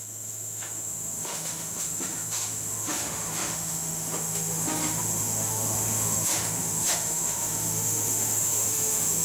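Workshop ambience in an aircraft restoration hangar: a steady low machine hum and a high whine, with scattered metal taps and clicks from tools on the airframe.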